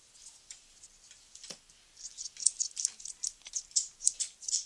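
Small plastic clicks from a pink plastic marble-track fidget toy, its marbles gone, being twisted and worked in the fingers: a few scattered clicks, then a quick dense run of sharp clicks from about two seconds in.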